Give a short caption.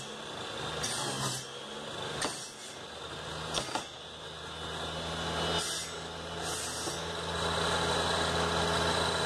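Homemade table saw running while a pine block is fed across the blade.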